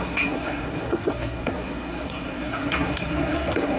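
Irregular light wooden knocks and clicks as a jati belanda (pallet-wood) panel is pushed and settled into a cabinet door frame by hand, board tapping against frame.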